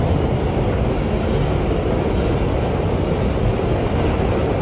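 Steady rumble and rush of a New York City subway 7 train car (R188) running between stations, heard from inside the car.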